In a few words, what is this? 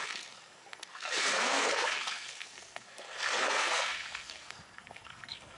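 water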